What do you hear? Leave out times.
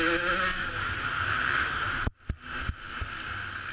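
Motocross dirt bike engine revving up hard through the gears, its pitch climbing again and again, heard from the rider's own helmet camera. In places the sound breaks up into short choppy gaps.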